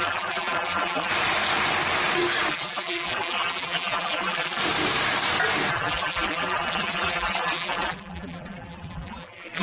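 Braised noodles sizzling in a hot wok as they are tossed with chopsticks and a metal spatula, with a few clacks and scrapes of the spatula on the wok. The sizzling cuts off abruptly about seven and a half seconds in, and a single knock comes near the end.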